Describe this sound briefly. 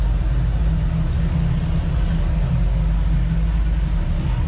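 Pickup truck engines rumbling at low speed as a line of lifted trucks rolls slowly past: a steady, deep rumble with no sharp revs.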